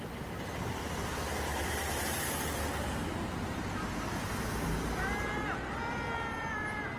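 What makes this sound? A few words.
traffic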